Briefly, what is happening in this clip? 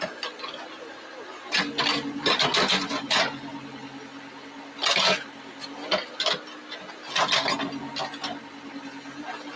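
Backhoe's diesel engine running with a steady hum while its bucket drags and drops soil back into a grave.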